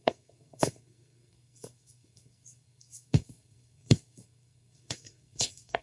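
Irregular small taps and knocks of hand tools and polymer clay being handled on a work table, the two loudest about three and four seconds in, over a faint steady low hum.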